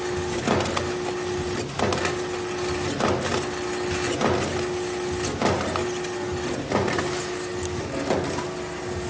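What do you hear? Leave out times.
PM 420MN vertical form-fill-seal pillow-bag packaging machine running.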